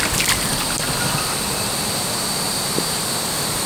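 Outdoor ambience with a steady, faint high insect buzz, and a single sharp click about a second in.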